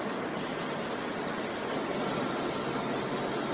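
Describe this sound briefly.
Concrete block-making machinery running: a loud, steady mechanical noise with a low hum and no distinct strikes.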